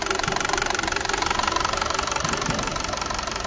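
Lada Vesta's engine idling steadily under the open hood, with a fast, even ticking over the running.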